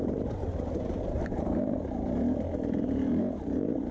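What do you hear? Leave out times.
Dirt bike engine running hard and revving up and down over and over as the bike is ridden over rough rocky ground.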